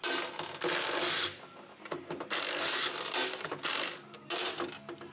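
Ratchet wrench clicking in several quick runs, each under a second long, as the cylinder head bolts are loosened on a Yamaha YZ250 two-stroke.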